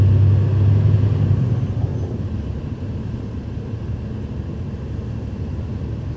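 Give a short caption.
Cummins ISL9 diesel engine of a 2012 NABI 416.15 transit bus, heard from inside the cabin, running under way.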